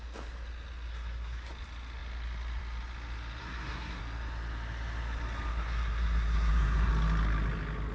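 A heavy motor vehicle passing close by: its low engine rumble and road noise build up, are loudest about six and a half to seven and a half seconds in, then fade. Footsteps in snow are heard at first.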